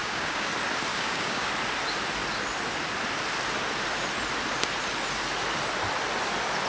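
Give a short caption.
Steady rushing of a forest stream, with a few faint clicks and taps from handling on top.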